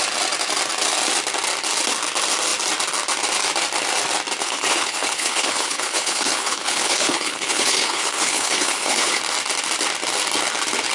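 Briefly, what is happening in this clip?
A few light clicks as Beyblade launchers are readied.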